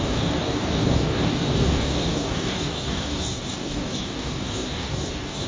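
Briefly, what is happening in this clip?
Compressed-air paint spray gun hissing steadily as it coats a steel frame, over a steady low hum.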